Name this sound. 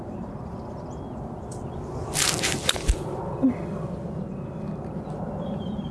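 golf club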